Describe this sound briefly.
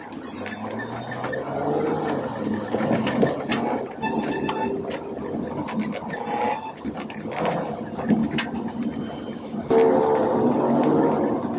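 Inside a car driving slowly: low engine and road noise, with indistinct voices in the background.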